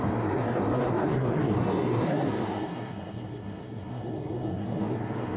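Ocean surf: a wave breaks and washes up the beach, swelling to its loudest about one and a half seconds in and easing off by the middle, followed by a lower, steady wash of the next waves.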